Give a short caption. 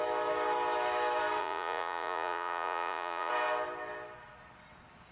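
Diesel freight locomotive's air horn: one long blast of several steady tones together.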